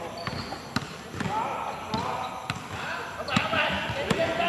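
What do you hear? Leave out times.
A basketball bouncing and being dribbled on a hard court, short thuds scattered throughout, with players' voices calling and talking over it.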